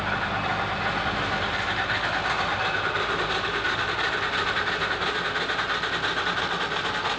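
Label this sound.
miniature train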